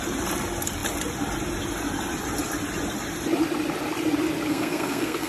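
Steady running and bubbling water, as from the inflow of a seawater holding tank.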